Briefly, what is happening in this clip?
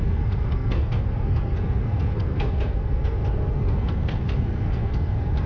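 Siemens Vectron electric locomotive heading a heavy freight train, heard from its cab: a steady rumble of wheels on rail with frequent clicks and creaks and a faint steady hum.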